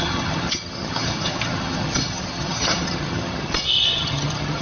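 Iron digging bar driven into stony red soil, striking four times with sharp metallic clinks at irregular spacing of about a second, digging a post hole.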